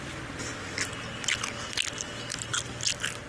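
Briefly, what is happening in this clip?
Close-miked chewing of mouthfuls of mutton biryani, with many sharp, irregular wet mouth clicks and smacks.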